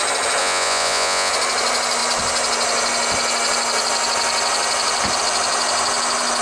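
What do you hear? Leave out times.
Hand-held electric round-knife cloth cutter running steadily as its circular blade cuts through a stack of fabric layers, with a few faint low knocks.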